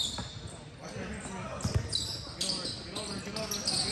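A basketball thudding on a hardwood-style gym court, with the loudest bounce about two seconds in, and sneakers squeaking in short high chirps as players move. Voices talk and call out in the background, echoing in the large gym.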